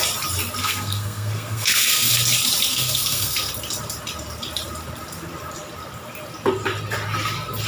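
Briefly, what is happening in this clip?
Water poured from a plastic dipper over a person's head and body, splashing onto a wet concrete floor.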